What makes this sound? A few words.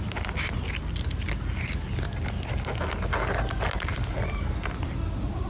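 cat eating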